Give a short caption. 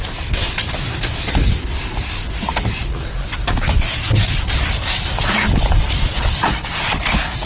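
Sandpaper on a hand sanding block scrubbed back and forth over the painted steel body panels of a BMW E36, a run of quick scratchy strokes.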